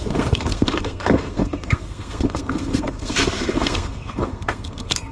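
Footsteps and the handling of gear at an SUV: a string of short knocks and clicks with a brief rustle about halfway through, as things are moved around at the car's doors and open rear hatch.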